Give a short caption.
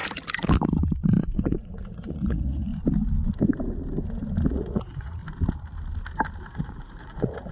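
An action camera plunged into calm seawater.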